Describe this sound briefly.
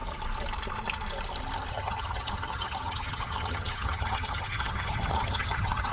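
Water trickling from a metal spout of a mountain drinking fountain and splashing into the basin below.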